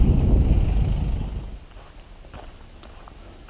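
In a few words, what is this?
wind noise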